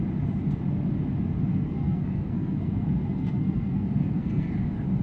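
Steady low rumble inside the cabin of a Boeing 777-300 taxiing on the ground, with the engines and cabin air running at low power. It is even and unchanging, with no surge of takeoff thrust.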